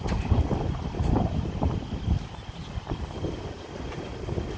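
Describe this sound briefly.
Wind buffeting the microphone.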